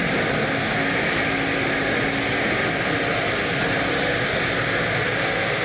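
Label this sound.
machine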